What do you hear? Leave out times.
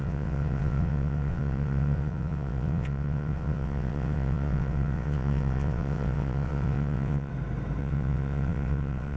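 Car running, a steady engine and road rumble heard from inside the cabin.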